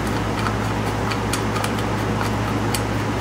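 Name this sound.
hex key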